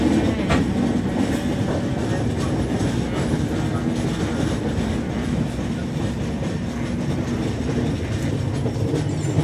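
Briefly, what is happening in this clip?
Passenger train running, heard from inside the coach: a steady rumble of wheels on the rails, with a few sharp clicks from the track.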